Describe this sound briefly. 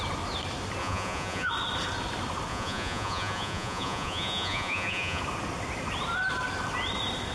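Many wild birds calling together: a steady chatter of short, overlapping chirps and gliding whistled calls.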